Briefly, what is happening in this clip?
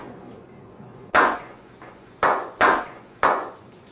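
A small group of people clapping hands in a slow clap that builds.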